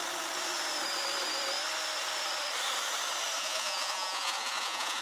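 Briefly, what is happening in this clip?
Cordless mini chainsaw running at full speed and cutting through a branch: a high, steady motor-and-chain whine that starts abruptly and sinks slowly in pitch under load.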